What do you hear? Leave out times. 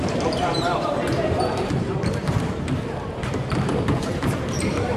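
Many voices talking at once in a large gym, with a basketball bouncing and sneakers squeaking on the hardwood floor.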